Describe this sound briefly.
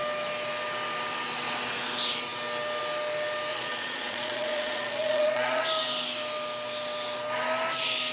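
Vacuum cleaner running steadily, with a brush nozzle on its hose drawn through a cat's fur.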